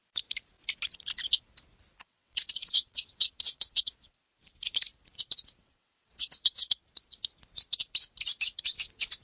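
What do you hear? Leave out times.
A mouse squeaking.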